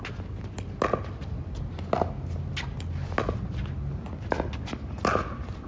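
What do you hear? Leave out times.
Pickleball paddles striking a plastic pickleball back and forth in a rally.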